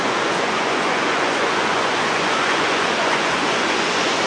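Reedy River Falls: water pouring over the rocks in a steady, even rush.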